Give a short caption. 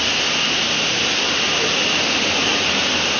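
Steady loud din of construction machinery and traffic at a building site: a continuous roar with a low engine hum underneath.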